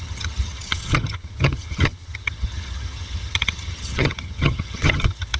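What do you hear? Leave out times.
BMX bike rolling over sidewalk paving, with a steady tyre and wind rumble.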